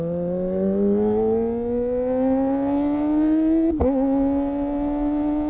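Kawasaki ZX25R inline-four engine through an Akrapovic exhaust, accelerating with a steadily rising pitch for about four seconds. It then upshifts with a brief click and a small drop in pitch, and keeps pulling at an even pitch.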